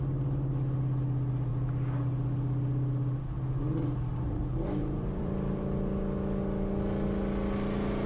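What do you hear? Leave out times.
Ford Mustang GT's Coyote 5.0 V8 with long-tube headers, X-pipe and muffler delete (straight-piped, burble tune), heard from inside the cabin while driving. The exhaust note climbs gradually and drops back several times as the car pulls and shifts.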